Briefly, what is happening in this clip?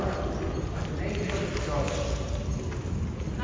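Hoofbeats of a horse cantering on the sand surface of an indoor arena, with a voice talking indistinctly over them.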